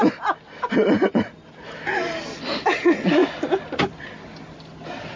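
A man laughing in several short bursts, breathless and broken by pauses.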